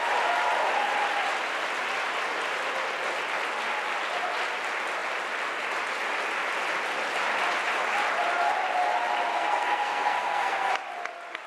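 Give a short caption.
Audience applauding.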